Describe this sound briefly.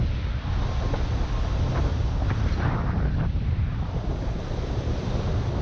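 Wind buffeting the microphone with a heavy, steady rumble, over the rush and splash of the sea breaking around the bow of the iron barque James Craig under sail in a choppy sea.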